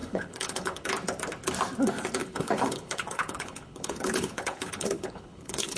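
Gloved hands squishing and scooping a thick, chunky fake-gore slurry in a galvanized metal bucket: irregular wet squelches and clicks, with scrapes against the metal.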